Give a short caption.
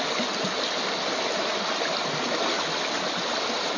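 Shallow stream running over rocks and through a small riffle: a steady rush and babble of water.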